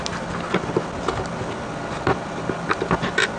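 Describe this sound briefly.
Sparse, light clicks and taps at uneven intervals from handling a small plastic project enclosure as its screws are taken out and the case is opened.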